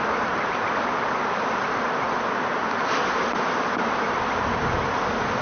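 Honeybees buzzing in a steady drone around an open Langstroth hive, with two short knocks about three and a half and four seconds in.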